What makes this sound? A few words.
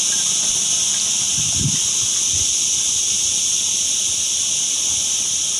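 insects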